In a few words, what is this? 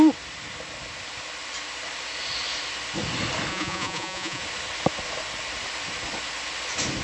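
hiss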